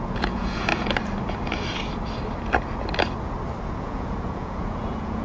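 Steady low outdoor rumble with a few short, faint clicks scattered through it.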